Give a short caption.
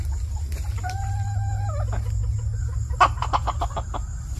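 Chickens clucking.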